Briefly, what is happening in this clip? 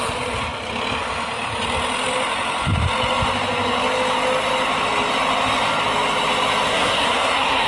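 Diesel engine of an MTZ 892.2 tractor with a front loader running steadily at a distance while it works snow.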